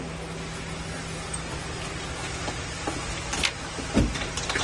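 A car engine idling with a steady low hum. Two dull thumps about four seconds in and at the very end.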